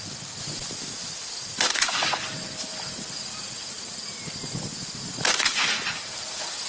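Two shots from a Fabarm L4S 12-gauge semi-automatic shotgun, about three and a half seconds apart, each followed a fraction of a second later by a fainter crack.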